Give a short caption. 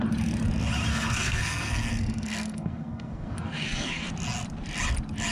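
Fishing reel clicking and whirring in patches while a big jack crevalle pulls against a bent rod, its mechanism working under the load of the fish.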